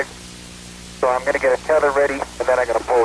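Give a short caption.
Radio voice transmissions that sound thin and narrow, over a steady hiss and a low electrical hum.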